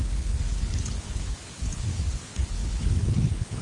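Low, steady room rumble with a few faint clicks about a second in.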